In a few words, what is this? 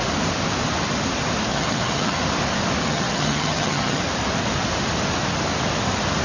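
weir water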